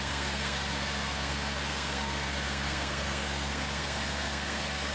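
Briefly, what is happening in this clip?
Large sawmill band saw running steadily, its motor humming, while the blade cuts lengthwise through a log with a continuous hiss; the hiss changes character a few times as the cut goes on.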